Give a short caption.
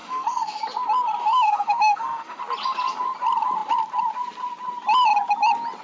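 Zebra doves cooing.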